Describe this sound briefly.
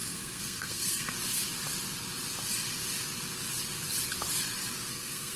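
Chopped onion and tomato sizzling in hot oil in a pan as a wooden spatula stirs them, with a few light ticks of the spatula against the pan.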